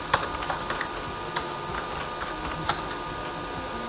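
Typing on a computer keyboard: irregular separate key clicks, most of them in the first second, over a steady background hum.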